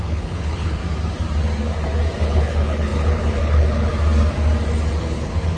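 Steady low rumble with a hiss above it, fluctuating slightly but with no distinct event.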